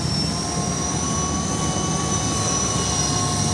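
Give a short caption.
FX052 electric RC helicopter flying overhead: a steady high-pitched whine of its motor and rotor that wavers slightly in pitch.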